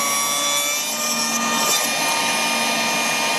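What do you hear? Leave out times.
Woodworking machinery running steadily, with a constant hum made of several steady tones.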